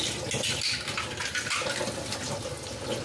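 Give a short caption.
Dishes being washed under a running tap: a steady rush of water with clinking and clattering of stainless steel pans, a lid and cutlery.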